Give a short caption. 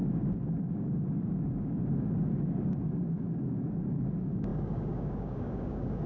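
Airliner cabin noise in cruise flight: the steady rush of engines and airflow heard from a passenger seat.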